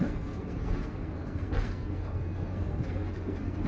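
Moving passenger train heard from inside the carriage: a steady low rumble and hum of the running train, with a few short clicks and knocks from the wheels and coach, the sharpest a little under two seconds in.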